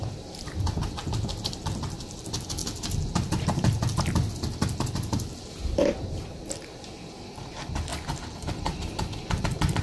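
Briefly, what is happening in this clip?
Stippling brush dabbing paint onto a canvas: an uneven run of faint soft taps and light clicks.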